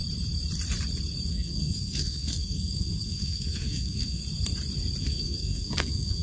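Wood campfire crackling, with scattered sharp pops from the burning wood, over a steady high-pitched chorus of night insects such as crickets.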